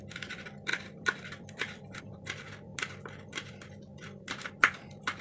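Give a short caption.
Kitchen knife chopping shallots and chilies on a wooden cutting board.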